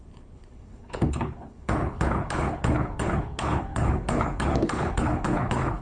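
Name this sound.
hammer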